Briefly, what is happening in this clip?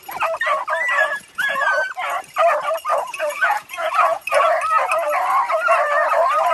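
A pack of beagles baying in full cry on a rabbit's trail, many voices overlapping.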